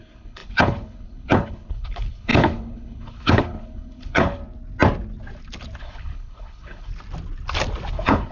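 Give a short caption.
Knife chopping through fish.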